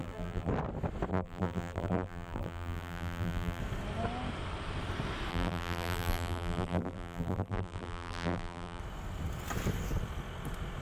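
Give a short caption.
Riding on a motorcycle: wind buffeting the microphone in gusts over the steady noise of the engine and tyres on the road.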